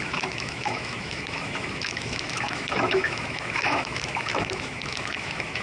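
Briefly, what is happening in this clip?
Water lapping and slapping against the hull and outrigger floats of a small outrigger boat, with frequent short, irregular splashes and knocks over a steady wash.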